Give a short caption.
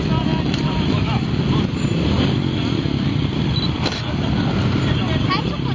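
Small trials motorcycle running.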